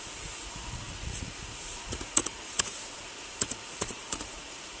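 Computer keyboard typing: a handful of separate soft keystrokes, bunched in the middle seconds, as text is entered.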